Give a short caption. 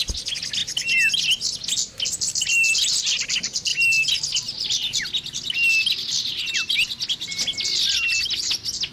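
Bird-lure (pikat) recording of many small songbirds chirping and trilling at once: a dense, high-pitched chorus of fast chirps, sweeping notes and rapid trills, with one short call repeated over and over underneath.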